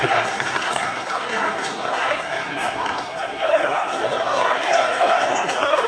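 A basketball being dribbled on a hardwood gym floor, with background voices from players and spectators echoing in the gym.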